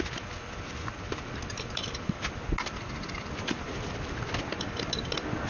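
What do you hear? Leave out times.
Scattered light clicks and knocks of metal parts being handled: valves being pressed and checked in a freshly assembled Subaru EJ25 aluminium cylinder head, with a small tool tapping at a valve.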